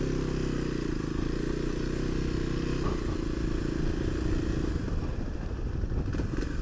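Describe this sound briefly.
Kawasaki KLX300 dirt bike's single-cylinder four-stroke engine running at a steady low speed as the bike rides over grass.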